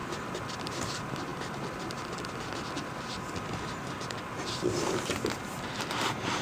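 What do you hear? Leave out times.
Pen writing on lined notebook paper.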